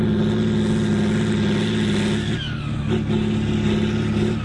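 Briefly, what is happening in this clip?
John Deere 4240's six-cylinder turbo diesel engine working hard under load, pulling a four-furrow plough, with a steady drone.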